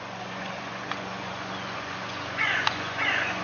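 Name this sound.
animal call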